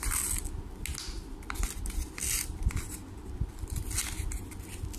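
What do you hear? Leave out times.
Short scratchy bursts of crinkling and tearing as the backing paper is peeled off a self-adhesive glitter-sheet disc.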